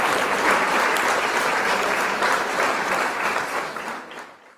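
Audience applause, a dense patter of many clapping hands, fading out to silence about four and a half seconds in.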